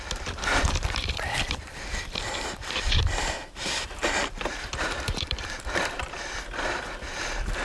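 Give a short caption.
Mountain bike ridden fast over a bumpy dirt forest trail: the bike rattles and knocks irregularly over roots and ruts, tyres run on the dirt, and wind rumbles on the camera microphone.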